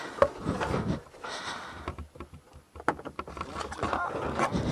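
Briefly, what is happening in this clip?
Close heavy breathing and rustling of clothing and gear, in a run of short swells.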